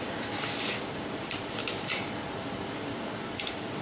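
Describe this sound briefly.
Small plastic spoon pressing soft candy-kit dough down into a plastic tray: a few light clicks and a brief scrape over a steady low hiss.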